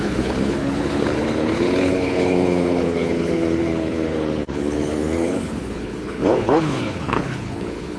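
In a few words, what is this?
motorcycle engine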